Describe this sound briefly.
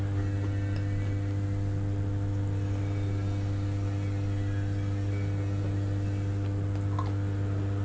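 A steady low electrical hum.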